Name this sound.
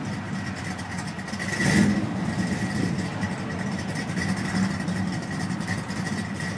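car engine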